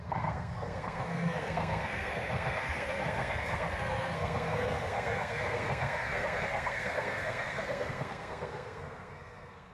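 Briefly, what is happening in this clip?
Two coupled electric multiple-unit passenger trains passing close by.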